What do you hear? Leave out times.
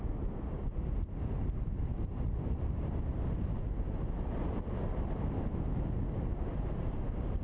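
Steady wind rushing over the microphone of a paraglider in flight.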